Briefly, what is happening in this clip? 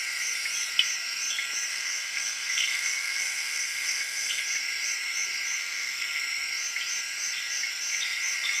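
Night chorus of tropical rainforest insects, crickets among them: several steady high-pitched trills layered together, one with a fast even pulse, with scattered short chirps and clicks on top.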